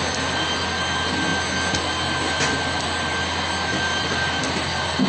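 Steady fan-like whir with a thin high whine, and a scattering of light, sharp clicks as SC fiber connectors are handled and plugged into the through-wall adapter.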